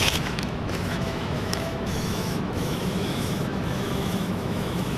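A squeegee is rubbed in strokes over vinyl decal film on a table, and then comes a softer, steadier scraping as a utility knife trims excess laminate from the sheet.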